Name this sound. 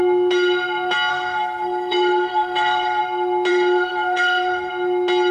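church bell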